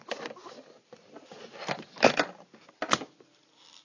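Close-up handling noise of hands working a detachable microphone off a pair of gaming earphones: a few short rustles and clicks, the loudest a little past two seconds in.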